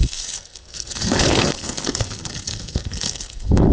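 A deflated foil helium balloon crinkling as it is handled, with a long rushing inhale of about a second as the helium is sucked out of it through the hole. Dull thumps on the microphone at the start and again just before the end.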